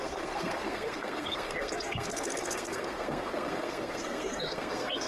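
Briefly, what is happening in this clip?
Small birds singing over a steady running stream: short trills and quick runs of chirps scattered throughout.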